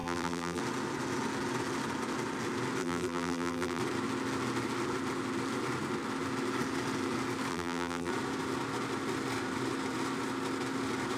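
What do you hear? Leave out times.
Blendtec Classic 570 blender running a smoothie cycle.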